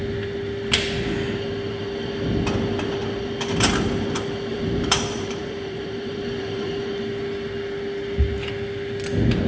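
Glass petri dishes set down on an incubator's metal wire shelves: a few sharp clinks and knocks, the loudest about three and a half seconds in, over a steady hum.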